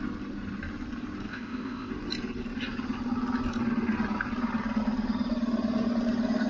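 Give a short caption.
A motor vehicle running.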